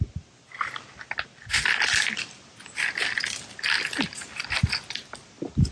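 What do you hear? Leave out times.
Loose river rock crunching and clinking under footsteps in short bursts, with a few dull low thuds in between.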